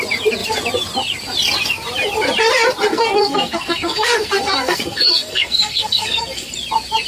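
A flock of young Indonesian native village chickens (ayam kampung) clucking and cheeping, with many short calls overlapping and a louder flurry about two and a half and four seconds in.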